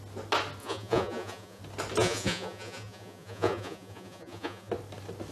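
Scattered small clicks and knocks, about five of them, from a keyboard's mains power adapter and its lead being handled and plugged in.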